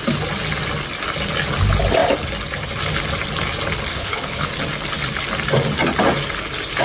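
Pieces of dove sizzling steadily as they fry and brown in a pot of oil and broth. There is one short knock about two seconds in.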